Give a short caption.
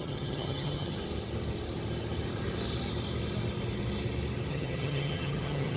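Turbo-diesel pickup trucks drag racing: engines rumbling at the line under a thin high whine that slowly climbs.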